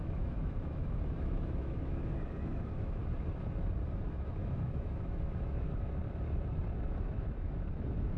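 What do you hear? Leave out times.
Motorcycle riding along at a steady speed, its engine running evenly under a heavy, steady rumble of wind on the microphone.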